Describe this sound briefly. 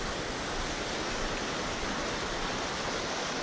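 Steady, loud rush of flowing water, with a low rumble coming and going underneath.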